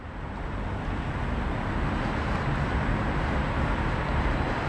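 Steady city traffic noise, a dense low hum of road traffic, fading in from silence over about the first second and then holding level.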